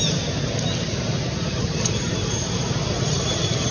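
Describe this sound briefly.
Steady low outdoor rumble.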